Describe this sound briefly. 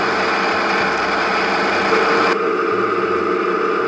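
Sound decoder in a Piko G-scale BR 118 model diesel locomotive (ESU LokSound 5) playing a steady diesel engine running sound through the locomotive's speaker.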